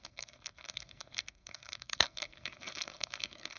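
Clear plastic packaging crinkling and crackling as it is handled and unwrapped, in irregular bursts, with one sharp crackle louder than the rest about halfway through.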